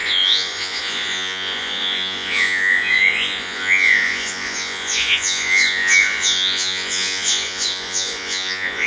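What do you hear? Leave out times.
Small birds chirping and twittering, many short calls and quick trills one after another, over a faint steady background noise.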